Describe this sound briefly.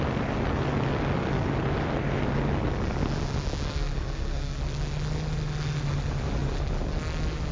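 Yuneec Typhoon G quadcopter's electric motors and propellers, heard from the camera on board: a loud, steady hum over rushing air noise, its pitch shifting slightly as the drone hovers and turns.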